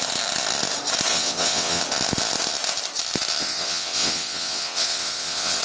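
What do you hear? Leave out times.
Wire-feed (MIG) welding arc crackling steadily as a collar is welded in solid over its tack welds on a rear-blade angle-pin mount.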